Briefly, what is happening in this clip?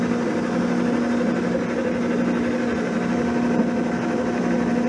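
Abene milling machine running with a 6-flute end mill cutting along the top of a straight-edge casting: a steady, even machine hum and whine with the rasp of the cut.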